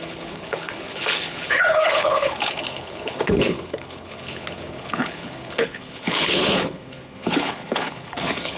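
A short warbling poultry call about two seconds in, among the sounds of a plant being repotted: a sharp knock of the plastic nursery pot at about three and a half seconds, a brief rustle of soil and leaves a little after six seconds, and scattered small clicks.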